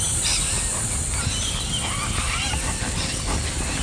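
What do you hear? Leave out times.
Birds calling over a steady high hiss and a low rumble.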